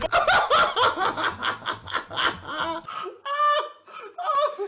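A man laughing hard in a high-pitched, rapid laugh: quick repeated bursts, about five a second, for some three seconds, then one held high note, then weaker breathy gasps of laughter.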